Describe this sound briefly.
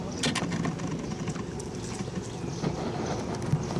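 Outdoor background noise with a few sharp clicks.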